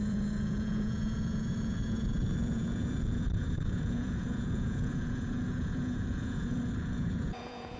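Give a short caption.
Electric-converted David Brown 880 tractor driving along.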